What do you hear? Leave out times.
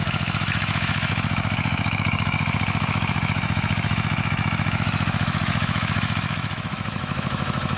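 Two-wheel hand tractor's engine running steadily while it pulls a harrow.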